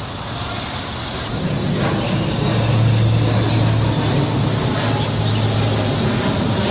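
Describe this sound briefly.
Indian Railways LHB passenger coaches rolling past on the track, wheels running on the rails.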